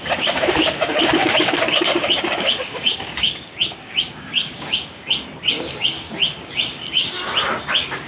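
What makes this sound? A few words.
bird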